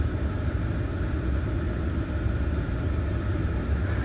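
A steady low mechanical rumble with no break or change, running idling-engine or machinery noise in the background.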